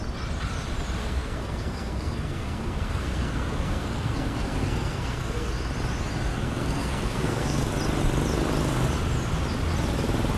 Captação feita em uma manha pouco movimentada na Praca da Matriz, zona comercial da cidade de Cruz Das Almas-Bahia. Aparelho utilizado um PCM DR 40.
Bahia, Brazil, 2 March 2014, 09:00